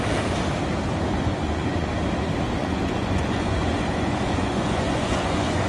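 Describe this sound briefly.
Ocean surf.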